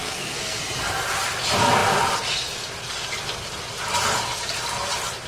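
Water running from a sink tap, rinsing leftover soaked barley seed out of a plastic bucket into a perforated drain bucket, splashing and sloshing. It swells about one and a half seconds in and again near the end.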